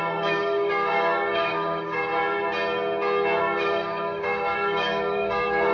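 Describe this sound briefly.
Church bells ringing a peal: a steady run of struck strokes, each ringing on into the next over a lingering hum.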